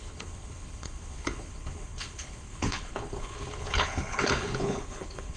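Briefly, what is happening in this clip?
Metal hand tools being handled and set down on a wooden table.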